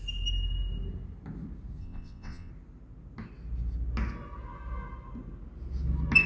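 Pen writing on a surface, in short scratchy strokes with a few small clicks.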